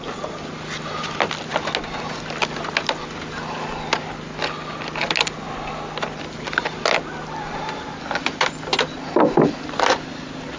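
Irregular metallic clicks and clinks of wire and wire mesh being handled and twisted shut around a large fish, loudest a little past the middle, over a faint steady low hum.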